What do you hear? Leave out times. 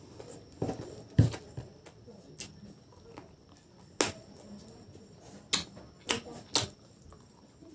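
A person chewing a mouthful of boiled pork and rice close to the microphone: about ten soft, scattered wet clicks and smacks of the mouth, with quiet gaps between them.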